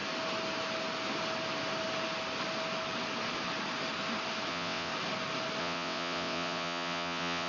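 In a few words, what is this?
CNC spindle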